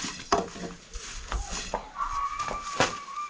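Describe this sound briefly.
Dishes and metal utensils clattering and scraping in irregular knocks and clicks, as when pots and crockery are handled, stirred or washed.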